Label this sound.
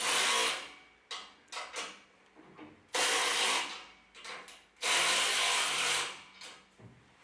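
power tool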